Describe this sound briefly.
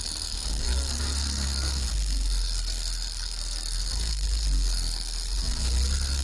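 Go-kart engines running on the grid.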